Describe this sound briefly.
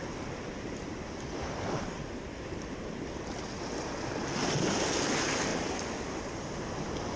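Small sea waves washing and lapping in the shallows at a sandy shore.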